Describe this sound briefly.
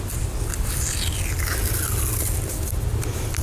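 Blue tape being peeled and torn and pressed onto a painted metal weight plate.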